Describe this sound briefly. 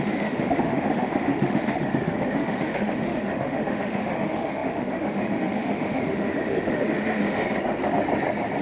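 Freight train of loaded flatcars rolling past, steel wheels clattering steadily over the rail joints, the level swelling and easing a little as the cars go by.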